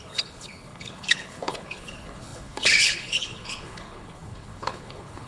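Tennis rally on a hard court: sharp pops of racket strikes and ball bounces, irregularly spaced about half a second to a second apart, with a short hissing scuff about two and a half seconds in.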